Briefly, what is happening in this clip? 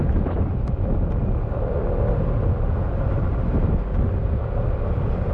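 Yamaha XMAX scooter's single-cylinder engine running at riding speed with a steady whine, over a constant rumble of tyres on brick pavers and wind.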